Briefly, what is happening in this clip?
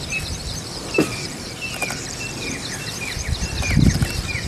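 Francolin (teetar) giving the female call.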